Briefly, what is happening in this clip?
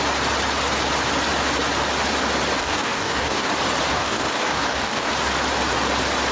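Steady rushing water of a mountain stream cascading over boulders.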